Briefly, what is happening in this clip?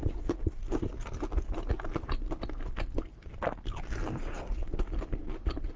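Close-miked chewing and biting as soft baked buns and sauced noodles are eaten, with many wet mouth clicks and smacks.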